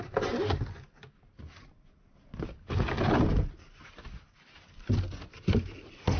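Cardboard shipping boxes being handled while a bubble-wrapped box is tried inside them for fit: bursts of scraping and rustling with a few dull thunks, broken by short quiet gaps.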